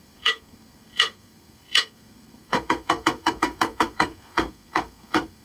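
Drumstick strokes: sharp clicks about three-quarters of a second apart count in, then a rhythm of eight even sixteenth notes (two four-note 'onigiri' groups) followed by four eighth notes, at about 80 beats a minute.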